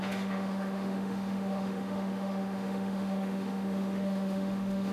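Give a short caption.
Crane lifting a boat in slings, its engine and hydraulics running with a steady hum.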